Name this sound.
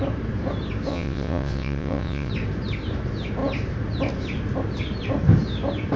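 chick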